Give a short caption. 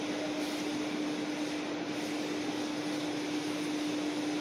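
Steady machine hum: an even hiss with one constant low tone running through it, unchanging throughout.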